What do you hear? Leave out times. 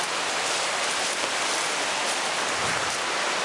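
Rushing water of a waterfall, a steady even hiss.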